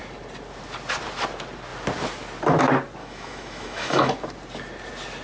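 A few knocks and clunks of metal rifle parts and the rifle being handled on a workbench during M1 disassembly, with one sharp knock about two and a half seconds in and a smaller one about a second and a half later.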